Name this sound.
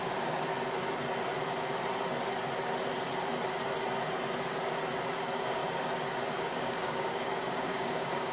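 machine hum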